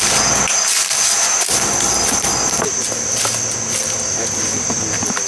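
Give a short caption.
Insects trilling steadily in woodland, with footsteps crunching through leaf litter and twigs.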